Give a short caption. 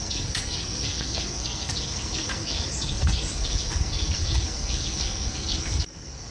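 Steady high-pitched chorus of insects, with a few bird chirps.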